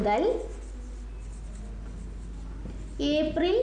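Marker pen writing on a whiteboard: a faint scratching in the pause between a woman's speech at the start and near the end.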